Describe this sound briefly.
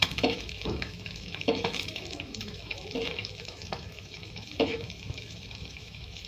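An egg sizzling and crackling in ghee in a nonstick frying pan on a low flame.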